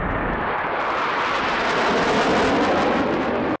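Loud jet aircraft noise, as of a jet passing overhead: a deep rumble that brightens into a harsher hiss after about a second, then cuts off suddenly near the end.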